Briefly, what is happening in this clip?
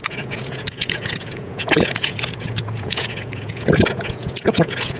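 Spudgers prying at the plastic back case cover of a Hivemapper dashcam: irregular small clicks and ticks with a few sharp cracks.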